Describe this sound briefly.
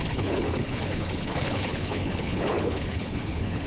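1943 Davenport-built steam locomotive running, heard from the cab: a steady clatter of wheels over the rails and the engine's running noise.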